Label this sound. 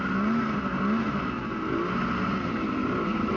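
snowmobile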